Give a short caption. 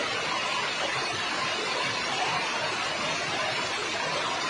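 Hailstorm: hail and heavy rain pelting down steadily as a dense, even hiss.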